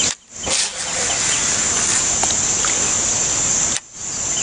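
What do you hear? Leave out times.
Crickets and other insects calling.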